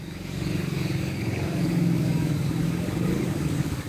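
Street traffic on a rain-wet road: a motor vehicle's engine runs close by, getting louder over the first second, over a steady hiss.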